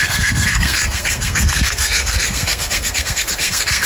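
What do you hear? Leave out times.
A wet deer antler scraped back and forth on a whetstone in rapid, even strokes, grinding it down.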